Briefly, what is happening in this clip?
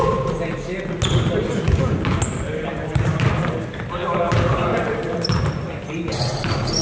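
Basketball bouncing on a hardwood gym floor, mixed with indistinct players' voices.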